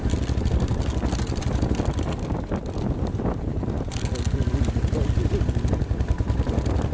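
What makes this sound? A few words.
motorcycle engine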